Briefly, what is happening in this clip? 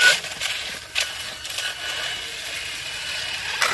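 Electric motor and gears of an RC scale trail truck whining, rising and falling in pitch as the throttle changes, with scrapes and sharp clicks from the truck working over rough ground.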